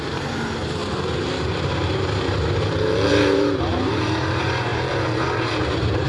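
A pack of dirt late model race cars' V8 engines running together as the field circles the dirt oval. The engines swell to their loudest about three and a half seconds in.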